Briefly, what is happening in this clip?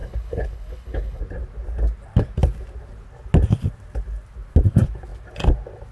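Irregular knocks, scrapes and rustles of handling noise as a climber works down a tree with the camera, branches brushing past, over a low rumble. A few louder knocks stand out.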